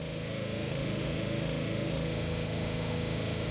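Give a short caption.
Backhoe loader's diesel engine running steadily.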